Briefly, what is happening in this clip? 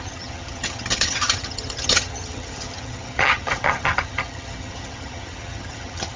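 A deck of healing-crystal oracle cards being shuffled by hand, the cards slapping and flicking against each other in several short runs of quick clicks.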